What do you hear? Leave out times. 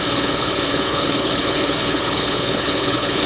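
Concrete mixer truck running steadily while its drum turns to discharge concrete down the chute: an even, dense engine-and-machinery noise with several constant hum tones and no change in pace.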